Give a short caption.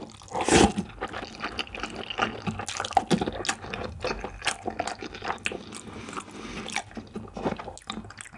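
Close-miked eating sounds: wet chewing and lip smacks.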